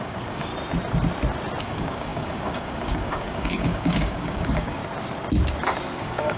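Scattered light clicks and taps of small metal carburettor parts and a hand tool being worked on a workbench, with one sharp, louder knock about five and a half seconds in.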